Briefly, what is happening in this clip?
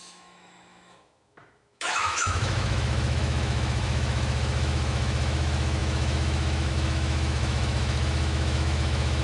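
Honda CBR500R's 471 cc parallel-twin engine on its stock exhaust, cold-started. After a brief quieter hum.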